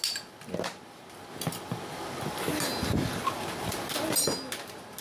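A flat metal blade is tapped into the seam of a floor fan's steel motor casing. A few quick ringing taps come at the start, then scattered knocks and clinks as the casing and blade are handled, with one loud metallic clink about four and a half seconds in.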